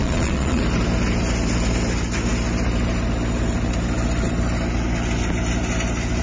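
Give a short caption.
Swaraj 724 XM Orchard tractor's two-cylinder diesel engine running steadily, driving a Yoddha multicrop thresher that is running along with it, with a constant high hiss.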